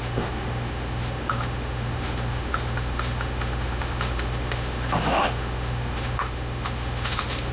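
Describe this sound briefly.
Small clicks and taps of metal parts as a D.A.M. Quick spinning reel's case screws are worked in with a screwdriver.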